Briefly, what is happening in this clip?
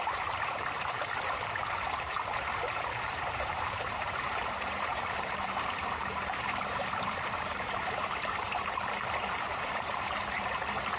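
Shallow creek trickling steadily over flat stones.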